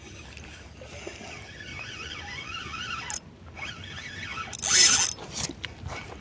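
Ryobi spinning reel being cranked to bring in a hooked fish, with a brief louder rush of noise about five seconds in.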